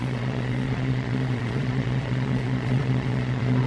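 A steady low hum with a faint hiss over it, unchanging throughout: background room tone with no distinct handling sounds.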